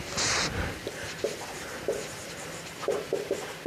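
Dry-erase marker squeaking on a whiteboard in short strokes as words are written, with a quick run of squeaks in the last second. A brief hiss about half a second in is the loudest sound.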